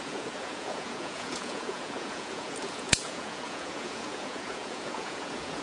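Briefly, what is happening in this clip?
Steady rush of stream water, broken by a few sharp clicks or knocks.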